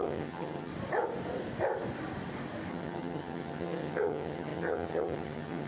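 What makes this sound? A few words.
dog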